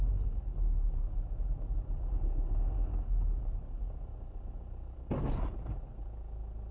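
Low steady rumble of a car's engine and road noise, heard inside the cabin through a dash camera, with one sharp knock about five seconds in.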